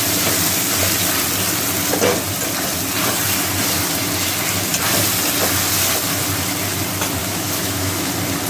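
Sliced onions sizzling in hot oil in a metal kadai, stirred and scraped around the pan with a metal spatula; one louder clack about two seconds in.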